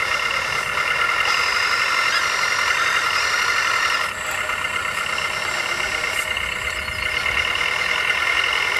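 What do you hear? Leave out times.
1/14-scale RC construction machines running, a steady high-pitched whine from their small motors and drive gear.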